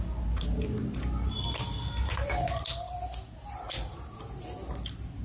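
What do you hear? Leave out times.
Close-up mouth sounds of chewing crunchy food: wet chewing with crisp crunches and a few sharp clicks.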